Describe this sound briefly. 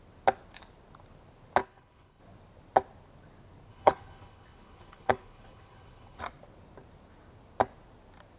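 Axe blows into a log, hewing along its top face.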